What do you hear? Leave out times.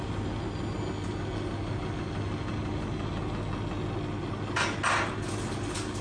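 Beko washing machine running its interim spin after the wash with a full load.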